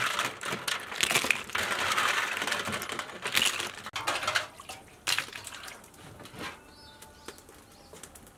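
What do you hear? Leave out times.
Snails being washed by hand in a steel basin of water: shells clattering against each other and the bowl, with water splashing, in uneven bursts.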